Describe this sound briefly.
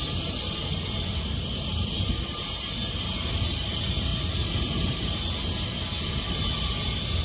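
Wind buffeting a phone's microphone: a gusty low rumble with a steady hiss over it.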